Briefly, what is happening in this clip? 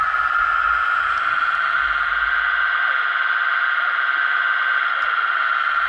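Steady high electric whine from the motors of a radio-controlled 1:16 scale CAT 297D compact track loader.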